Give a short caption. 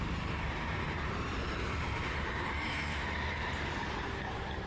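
Road traffic on a wet street: a steady rumble of passing vehicles.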